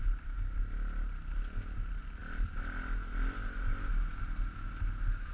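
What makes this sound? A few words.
motorcycle engine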